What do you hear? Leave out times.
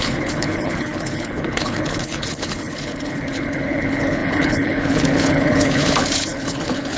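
Steel tyre snow chains clinking and rattling as they are handled and dragged out in the snow.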